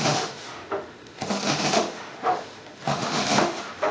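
Kitchen knife slicing crisp Swiss chard stalks thin on a plastic cutting board, in short runs of quick cuts, each one ending in a tap of the blade on the board.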